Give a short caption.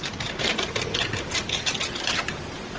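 A small paintbrush dabbing and scrubbing watered-down school glue onto a tea bag laid on a plastic cereal-box liner.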